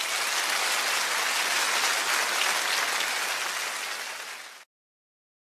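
Steady applause from a large crowd, fading out about four and a half seconds in.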